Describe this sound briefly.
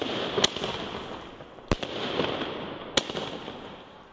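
Pyroweb Havana 2.0 firework battery firing shot after shot.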